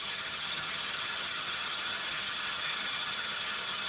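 Kobalt XTR 24V brushless impact driver hammering steadily, held continuously on a bolt as it drives it down to full tightness.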